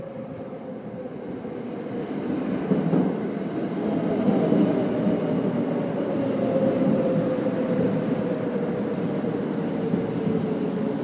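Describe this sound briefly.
JR West 681 series electric train (prototype set W01) pulling into the platform and braking to a stop.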